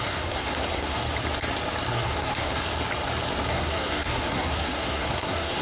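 Coconut cream boiling in a frying pan: a steady bubbling hiss over a low hum, with two sharp clicks about one and a half and four seconds in.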